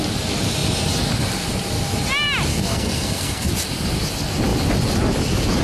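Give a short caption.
Wind rumbling on the microphone during a chairlift ride.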